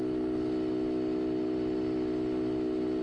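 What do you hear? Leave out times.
Small 50cc youth quad's engine running at one steady, unchanging pitch, heard up close from on board the racing quad.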